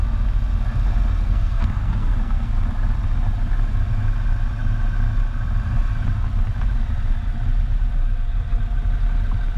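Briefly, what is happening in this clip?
ATV engine running at a steady riding pace along a dirt trail, with a heavy low rumble and no big revs.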